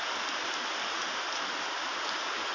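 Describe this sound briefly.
Heavy rain pouring steadily as a dense, even hiss.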